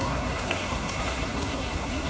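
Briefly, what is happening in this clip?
Garden ambience: wind rumbling on the microphone.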